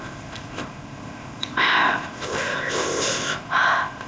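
A woman breathing hard through her nose and mouth: one loud snort-like breath about two seconds in, softer breathing after it, and another sharp breath near the end, her reaction to the heat of spicy papaya salad.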